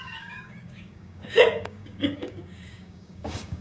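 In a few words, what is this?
laughter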